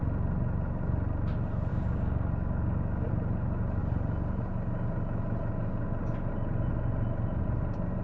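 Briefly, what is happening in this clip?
Detroit Diesel Series 50 8.5-litre four-cylinder diesel engine of a 2002 New Flyer D40LF transit bus running while the bus is under way, recorded close to the engine.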